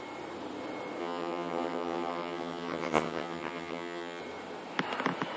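Steady outdoor urban background noise, broken by a few sharp clicks and knocks: the loudest about three seconds in, and a quick cluster of them near the end.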